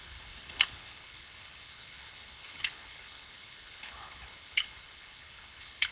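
Rosehips dropped by hand into the clear plastic feed chute of an electric juicer, each landing with a sharp tick: four ticks about two seconds apart.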